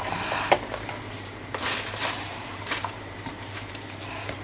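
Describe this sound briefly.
Cardboard knife boxes and leather pouches being handled and slid across a desk mat.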